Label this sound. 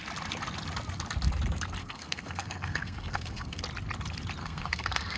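swan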